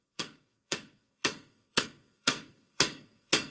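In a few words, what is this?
footsteps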